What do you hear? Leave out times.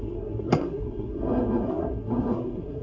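Glass jars and metal lids being handled on a kitchen bench: scattered sharp clinks and knocks.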